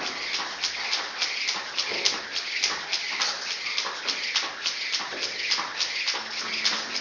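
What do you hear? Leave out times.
Speed rope doing double-unders: the rope whirring round and slapping the floor in a fast, even rhythm of sharp ticks that never breaks.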